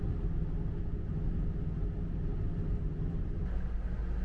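Car driving, heard from inside the cabin: a steady engine and road rumble. The low rumble gets heavier about three and a half seconds in.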